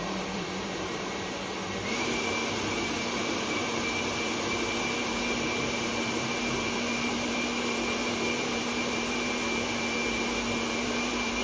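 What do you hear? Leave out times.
Countertop blender motor running continuously, puréeing a thick red chili paste for kimchi.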